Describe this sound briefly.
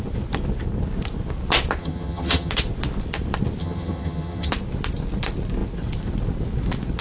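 Wood logs burning in a fireplace: a low steady rumble of flame with irregular sharp crackles and pops.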